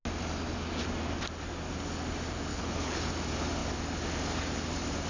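Diesel engine running steadily with a low drone, with a couple of light clicks about a second in.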